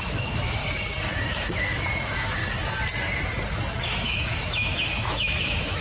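Outdoor woodland ambience: a steady low background hiss, with a run of short, faint high chirps around the middle and a few scattered light clicks.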